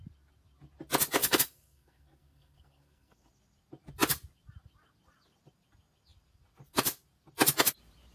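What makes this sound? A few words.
woodworking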